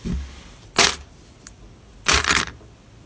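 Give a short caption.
Tumbled crystals and rough crystal chunks poured from cups into a box of stones, clattering and rattling in about ten separate pours of varying length.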